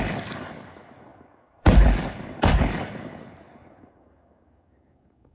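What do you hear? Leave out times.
Three single shots from an AK-47-pattern rifle.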